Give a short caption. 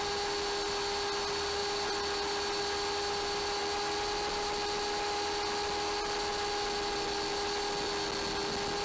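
Electric motor and rotor drivetrain of an MSH Mini Protos RC helicopter running at a steady speed, heard close up as a constant high whine.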